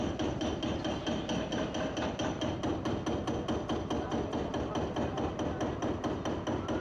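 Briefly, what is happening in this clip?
Hydraulic breaker on a Hitachi excavator pounding a concrete building.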